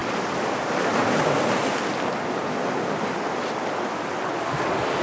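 Sea surf breaking and washing over a rocky shore: a steady rush of waves, with wind buffeting the microphone in a few low thumps near the end.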